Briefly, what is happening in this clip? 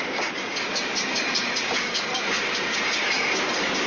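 A freight train's wagons rolling past close by and loud, the wheels making a steady run of clicks over the rail joints.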